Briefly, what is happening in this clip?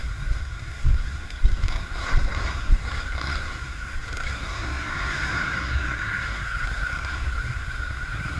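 Quad bike (ATV) engines running at low speed.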